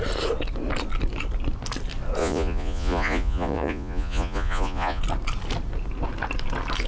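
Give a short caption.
Close-miked eating sounds: a person chewing and smacking on sea snail meat, with many small clicks and crackles of the shells being handled and pulled apart.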